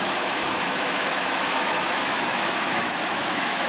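Sea tractor driving through the shallows: a steady rush of surf and water churning around its big wheels, with the machine's engine running under it.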